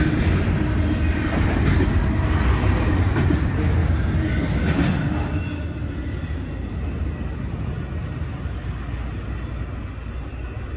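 Double-stack intermodal freight train's cars rumbling and clacking over the rails close by. About five seconds in, the last car passes and the sound drops to a fainter rumble that fades as the train moves away.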